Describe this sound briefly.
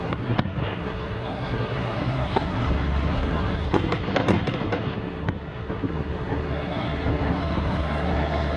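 Aerial fireworks display: shells bursting overhead over a continuous rumble.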